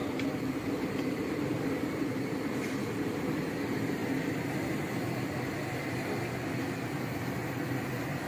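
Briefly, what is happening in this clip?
Fish deep-frying in hot oil in a large steel karahi.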